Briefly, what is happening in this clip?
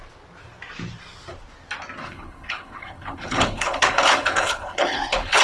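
A wooden door being handled and opened.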